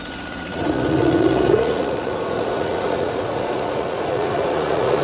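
Jet aircraft engine running on the ground: a loud, steady rushing noise that swells just under a second in, with a faint high whine over it for a couple of seconds.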